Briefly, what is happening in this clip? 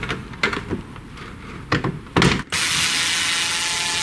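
A few light clicks of handling.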